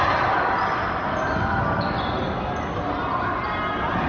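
Indoor basketball game sounds in a gym: a basketball bouncing on the hardwood court amid the voices of players and spectators.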